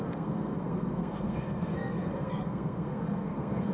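Steady pitch-side ambience of a football match: an even background rumble with a few faint, distant shouts about halfway through.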